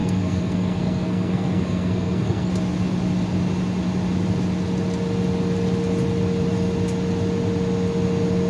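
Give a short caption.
Cabin noise inside an Embraer E-175 taxiing on the ground: the steady hum of its GE CF34 turbofan engines at idle, with cabin air conditioning, holding a low drone and a couple of steady tones.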